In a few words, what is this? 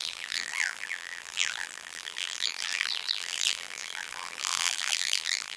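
birds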